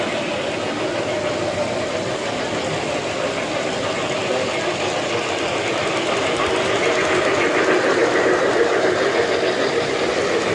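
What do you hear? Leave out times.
Three-rail model trains running.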